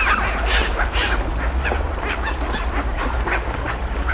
berlin, paul linke ufer - landwehrkanal, ducks and seagulls
someone feeds ducks and seagulls
Berlin, Germany, 1 January 2010, 13:40